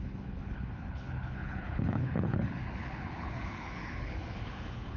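Fireworks shells bursting in the distance: a tight cluster of booms and bangs about two seconds in, over a steady low rumble of road traffic.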